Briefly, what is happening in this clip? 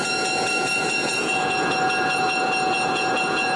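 Diesel locomotive running loudly.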